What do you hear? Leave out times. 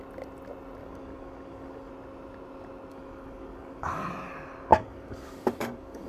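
Prosecco poured from the bottle onto ice in a chilled glass.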